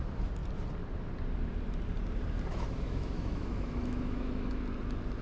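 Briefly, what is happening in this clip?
Street traffic on a wet road: car engines and tyre noise.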